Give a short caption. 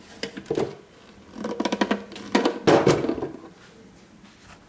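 Handling noise as a hand grips and moves the plastic carrying handle of a Panasonic RX-CS710 boombox: a few small clicks.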